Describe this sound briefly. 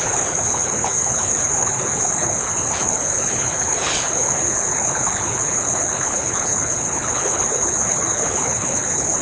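Insects droning on one steady high-pitched note, over the soft rush of a small shallow stream.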